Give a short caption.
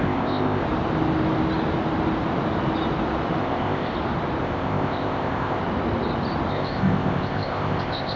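Steady outdoor rumble of engines and traffic.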